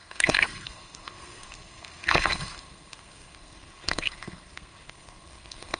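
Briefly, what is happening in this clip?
River water sloshing and slapping against a GoPro sitting at the waterline: about six short, irregular splashes.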